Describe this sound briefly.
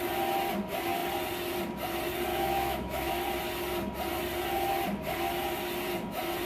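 Wide-format inkjet printer printing.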